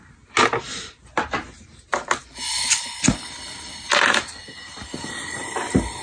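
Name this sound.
torch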